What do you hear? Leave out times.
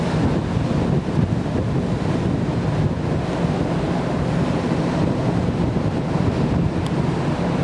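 Wind buffeting the microphone on the open deck of a moving ferry, over the steady rush of the sea and a low, even hum.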